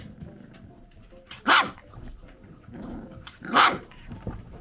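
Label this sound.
dog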